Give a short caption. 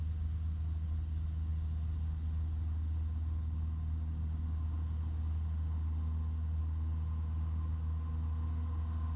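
Single-engine piston airplane engine at full takeoff power, heard inside the cockpit as a loud, steady drone through the takeoff roll and climb-out.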